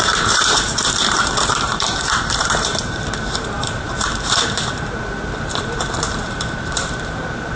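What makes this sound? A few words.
foil wrapper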